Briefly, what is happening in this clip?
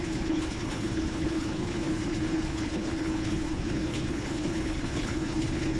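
Boeing 787-9 airliner's turbofan engines running steadily at idle thrust while taxiing, heard inside the cabin as a constant rushing noise with a steady low hum.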